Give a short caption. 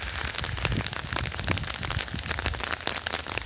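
Steady rain, with many close drops pattering and ticking on an umbrella overhead.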